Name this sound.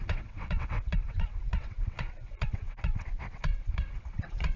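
fishing reel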